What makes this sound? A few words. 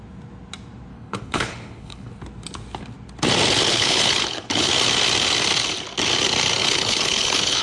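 food chopper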